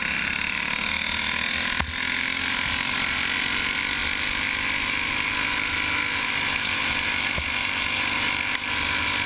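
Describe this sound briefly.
Racing kart's small engine running hard, heard from a camera mounted on the kart.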